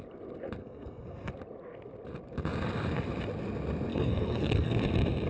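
River water rushing and gurgling around a camera held underwater, with a few sharp knocks. The sound grows clearly louder about two and a half seconds in.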